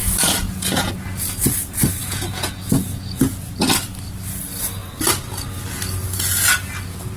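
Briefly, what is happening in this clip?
Steel shovel blade striking and scraping buried stones in the soil: sharp metallic clanks at irregular intervals, about a dozen in all.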